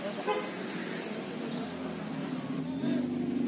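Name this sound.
vehicle engine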